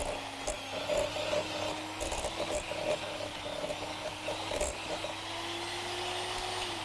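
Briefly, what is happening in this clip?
Electric hand mixer running with its beaters in a crumbly shortbread dough in a glass bowl.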